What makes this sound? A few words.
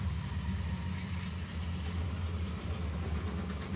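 freight train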